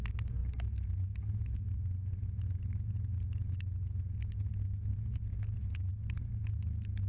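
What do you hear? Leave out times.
Off-road vehicle's engine running steadily with a low rumble as it drives along a muddy trail, a faint whine coming and going and many sharp little ticks scattered throughout.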